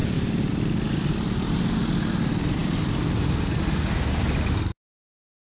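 Engine running steadily close by amid road traffic, then cut off abruptly about four and a half seconds in.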